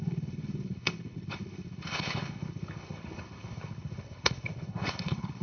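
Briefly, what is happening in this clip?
Hand pruning shears snipping quince branches: three sharp snips.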